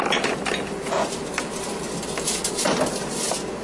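Scattered light clicks and knocks of kitchen handling as a dish is put away in a refrigerator, the loudest knock about three seconds in.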